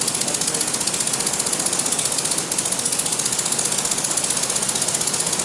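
Engine of a Mignet HM.14 Flying Flea light aircraft running steadily on the ground, turning its propeller, with a fast, even beat.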